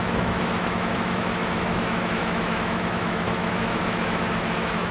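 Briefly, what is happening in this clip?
Small multirotor drone's electric motors and propellers whining steadily, picked up by the drone's own on-board microphone, with a constant rush of air over it.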